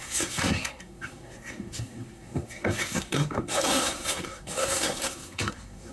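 Small plastic pots of African violet offsets being handled and set into a clear plastic container: scattered light plastic clicks and knocks with rustling, and a sharper knock near the end.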